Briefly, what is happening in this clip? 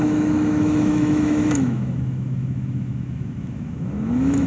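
The electric fan motor inside a homemade air conditioner running with a steady hum.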